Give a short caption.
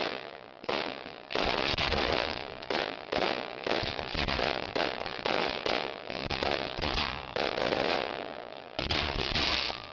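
Fireworks display.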